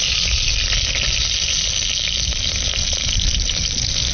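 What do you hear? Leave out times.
Beef olives searing in hot oil in a cast iron cauldron over a wood-burning stove.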